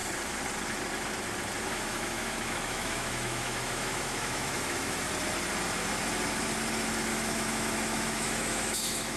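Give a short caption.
Volvo FE 320 truck's six-cylinder diesel engine running at idle.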